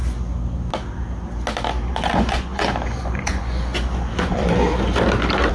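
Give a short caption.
Clear plastic packaging tray clicking and crackling as an action figure is pulled out of it.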